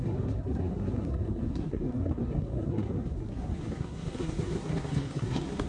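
Dogsled moving over a bumpy snow trail: a steady low rumble of wind buffeting the microphone and the runners on the snow, with scattered scrapes and clicks in the second half.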